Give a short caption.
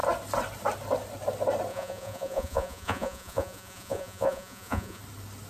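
Eggs sizzling steadily in a hot frying pan with onion.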